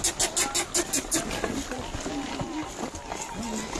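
Saddle horses stepping through soft mud, with faint men's voices. A fast, even run of high ticks fades out about one and a half seconds in.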